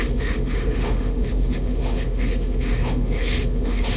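Small flat paintbrush stroking acrylic paint onto a wooden painting panel: faint, short scratchy brushstrokes, about three a second.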